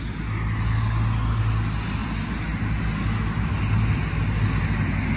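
Steady low hum and whir from running ultrasonic fog machines and traffic on a road close by. Near the end a vehicle's engine note grows louder as it approaches.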